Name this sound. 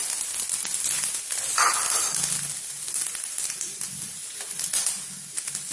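frying oil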